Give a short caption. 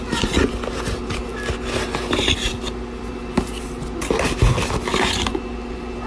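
A small cardboard box being opened and handled, its contents tipped out.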